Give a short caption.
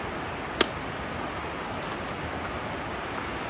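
Steady rush of a distant mountain waterfall.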